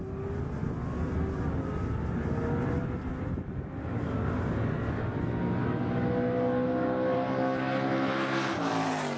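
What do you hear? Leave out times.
Two drag-racing cars, one a 1965 Dodge Dart, running hard down the strip.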